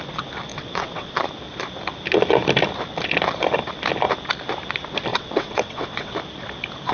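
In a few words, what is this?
chewing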